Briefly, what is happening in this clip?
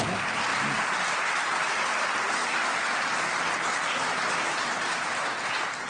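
Audience applauding.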